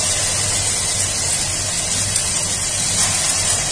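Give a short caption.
Hot oil sizzling steadily in a kadai as balls of ground split-pea (matar dal) batter fry in it, with fine crackling.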